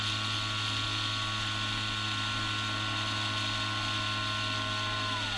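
Apprentice S 15e's brushless electric motor and propeller running steadily with a high whine and low hum over a hiss, picked up from on board the plane. Near the end the whine drops in pitch as the motor slows.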